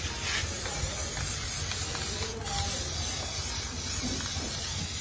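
Aerosol spray-paint can spraying in one long, steady hiss as paint is sprayed onto a tractor axle part.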